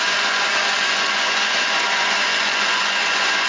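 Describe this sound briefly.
Makita XGT PB002G 40V brushless portable bandsaw running steadily as it cuts through a thick-walled steel pipe (115 mm outer diameter, 5 mm wall) with a 10-tooth blade. The motor and blade make a steady, even whine throughout the cut.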